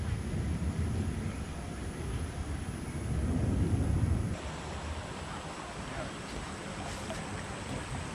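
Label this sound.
wind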